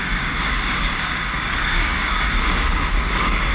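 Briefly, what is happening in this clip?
Snowboard sliding down groomed snow, its base and edges hissing and scraping steadily, mixed with wind rushing over the microphone.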